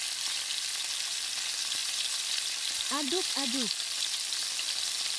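Wet spice paste frying in hot oil in a wok, with a steady sizzle.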